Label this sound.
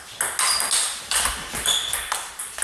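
table tennis ball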